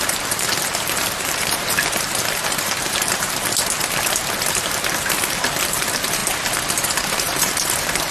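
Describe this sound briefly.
Rain falling into a shallow puddle on grass.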